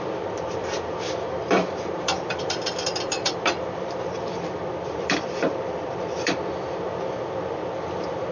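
Frying pan of cooking oil heating on the stove: irregular sharp ticks and clicks, with a quick run of them in the middle, over a steady low hum.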